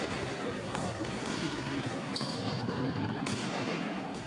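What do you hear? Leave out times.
Indoor futsal play in an echoing sports hall.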